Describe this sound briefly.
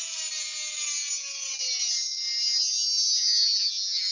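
Ryobi rotary tool with a small cut-off disc cutting a slot into magnolia wood: a high whine that drops in pitch as the disc bites in, under a rasping hiss from the cut.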